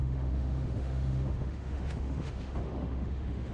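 Small boat's outboard motor running steadily under way, with wind buffeting the microphone and water rushing past the hull, plus a few sharp knocks.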